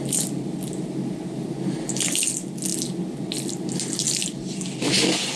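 Water and rubbing-alcohol mix trickling and dripping from a plastic cup into a plastic bowl of black powder composition to moisten it for granulating. Near the end comes a rougher rubbing as a gloved hand works the damp mix.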